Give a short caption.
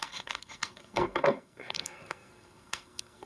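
A trading-card booster pack's wrapper being cut and torn open by hand, crinkling in quick sharp crackles.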